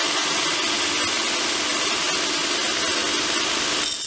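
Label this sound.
belt grinder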